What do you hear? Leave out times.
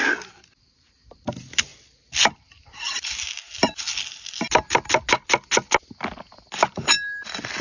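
Large knife chopping vegetables on a wooden cutting board.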